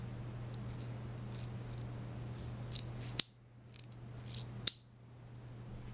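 Samurai Edge gas airsoft pistol being handled, its parts giving a few sharp clicks and clacks, the two loudest about three and a half and five seconds in.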